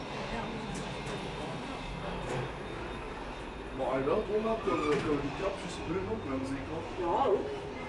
Le Tréport, France - Le Tréport funicular
Using the funicular located in the city called Le Tréport. We use here the top station. During this recording, people wait a few time, we embark in the funicular and after the travel, I record people waiting at the low station.
3 November 2017